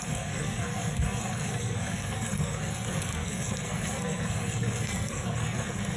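Hand scraping and digging through soft soil, heard faintly over a steady low rumble and hiss, with a small thump about a second in.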